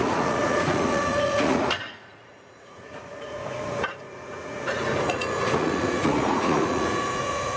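Edwards 90-ton hydraulic ironworker running while its notcher cuts quarter-inch steel plate, a steady machine hum with a constant tone through it. The sound drops away sharply about one and a half seconds in, builds back up over the next few seconds with a single click about three and a half seconds in, and is loud again near the end.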